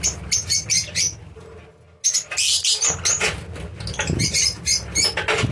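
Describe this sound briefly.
Fischer's lovebirds calling in shrill bursts of rapid chirps, over and over with short pauses, along with the flapping of wings as birds fly.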